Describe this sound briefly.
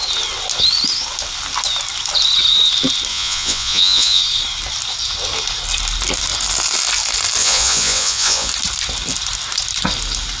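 Close-miked wet chewing of grilled chicken skewers (yakitori), with many small sharp mouth clicks.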